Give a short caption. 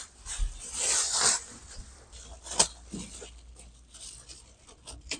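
Masking tape being pulled off the roll and torn in a series of short pulls, with plastic masking sheet rustling as it is pressed onto a pickup's back window.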